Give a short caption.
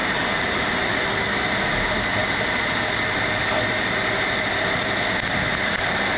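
Mercedes GL 500 4Matic driving, with steady, even road and wind noise at speed.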